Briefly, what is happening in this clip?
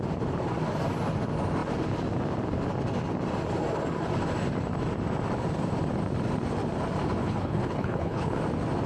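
Steady, loud roar of wind and rushing sea around a large ship under way.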